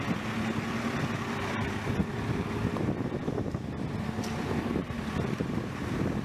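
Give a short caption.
Road traffic: vehicles running and passing, with a steady engine hum underneath.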